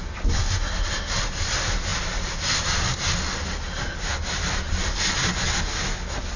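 Hands rubbing and pressing carpet-style headliner fabric against a glued cabin ceiling: a run of short, scratchy rubbing strokes, with a single low thump under half a second in.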